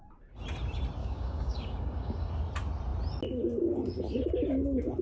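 Domestic pigeons cooing, a run of wavering low coos starting a little past halfway, over a steady low rumble, with a few small high chirps.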